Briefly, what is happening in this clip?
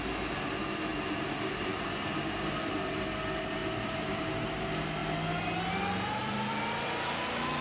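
Supercharged 6.2-litre LS3 V8 of a 2014 Chevy SS, with a TVS2300 blower and factory exhaust manifolds and exhaust, making a chassis-dyno pull.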